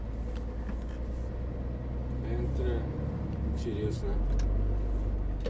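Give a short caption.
Heard from inside the truck cab: the diesel engine runs at low speed while the truck manoeuvres slowly into a car park.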